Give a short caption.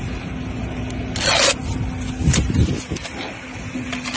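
Bricklayer's steel trowel scraping wet mortar along a course of red bricks, in a series of about six short scrapes as the mortar is spread and trimmed and bricks are bedded.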